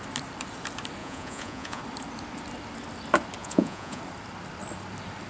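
Siberian husky gnawing a raw cow marrow bone: scattered sharp clicks and scrapes of teeth on bone, with two louder knocks a little past halfway as the bone is shifted.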